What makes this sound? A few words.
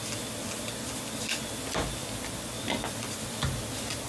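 trading cards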